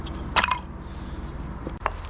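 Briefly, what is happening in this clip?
Hatchet splitting kindling on a wooden chopping block: sharp chops and cracks of wood splitting apart, irregularly spaced and sometimes in quick clusters, over a steady low hum.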